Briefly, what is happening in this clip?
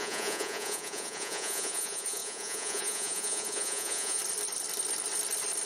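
Drill press running at full speed, about 3150 rpm.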